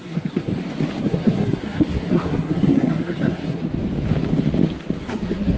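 Noise of a fat bike being ridden on a snowy trail: wind rushing over the handlebar camera's microphone, mixed with the crackly crunch of the wide tyres in the snow and rattles from the bike. It starts abruptly a moment in.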